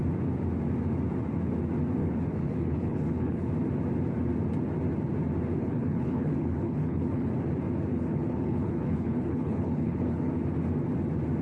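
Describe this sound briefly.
Jet airliner cabin noise in cruise flight: a steady, loud hum and rush of the engines and airflow, unchanging throughout.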